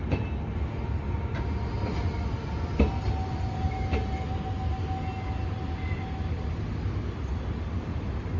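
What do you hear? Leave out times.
New LHB passenger coaches rolling past: a steady low rumble broken by sharp clicks of the wheels over rail joints at uneven intervals.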